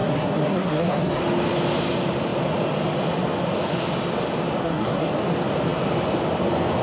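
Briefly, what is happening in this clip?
Jet engines of an Airbus A320-family airliner running at taxi power: a loud, steady rush with a low hum.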